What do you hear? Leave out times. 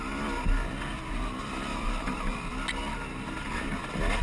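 Dirt bike engine running under way, its revs rising and falling as it is ridden along a rough dirt trail, with a few sharp knocks along the way.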